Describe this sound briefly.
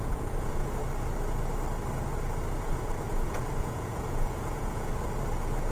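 4x4 engine running steadily at low revs while crawling down a muddy, rutted track, a steady low drone.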